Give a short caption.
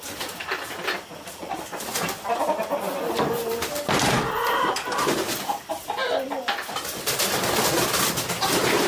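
A flock of chickens clucking and crooning in the coop as they settle in to roost.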